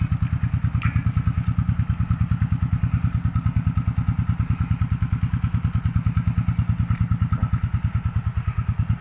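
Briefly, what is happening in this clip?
A small engine running steadily at an even speed, with insects chirping in quick repeating pulses on top.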